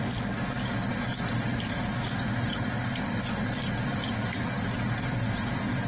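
Spatula stirring chunks of vegetable in stock in a stainless steel pan, with faint scattered clicks and scrapes over a steady low hum.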